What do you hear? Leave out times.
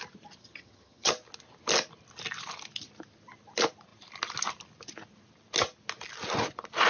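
Hands squishing, poking and folding thick slime, giving an irregular run of sharp pops and crackles as trapped air bursts, with softer squishing sounds between.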